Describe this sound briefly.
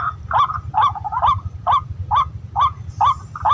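Tikling (barred rail) calling.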